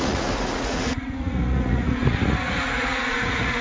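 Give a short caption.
Six-rotor hexacopter propellers and motors buzzing in a steady hum while the craft hover, their pitch wavering now and then as they correct position. Wind rumbles on the microphone underneath.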